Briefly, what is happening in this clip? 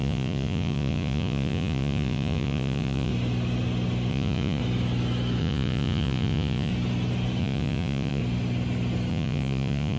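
Single piston engine and propeller of a 1950s Beechcraft Bonanza droning steadily in level flight, heard inside the cabin: a constant low hum over a rush of air noise.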